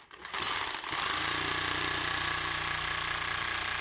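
Reciprocating saw running steadily, its blade cutting through the rubber of a tractor tire; it starts about three-quarters of half a second in.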